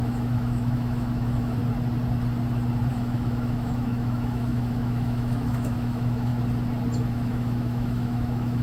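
Steady low mechanical hum, with a few faint tiny high ticks scattered through it.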